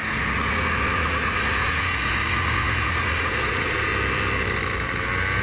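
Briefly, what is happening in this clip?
Paramotor engine and propeller running in flight, the throttle easing and opening again so the pitch dips and rises a couple of times.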